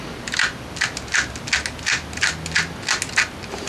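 2x2 speed cube being turned through an algorithm: about ten sharp plastic clicks, roughly three a second, one for each face turn, starting about half a second in.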